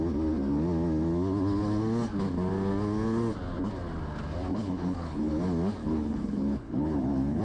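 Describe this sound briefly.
Beta 200 RR two-stroke enduro motorcycle engine under constant throttle changes.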